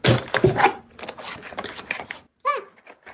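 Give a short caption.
Bubble wrap crinkling and tearing as a bubble-wrapped bottle is unpacked from a cardboard box, with rustles and knocks from the cardboard.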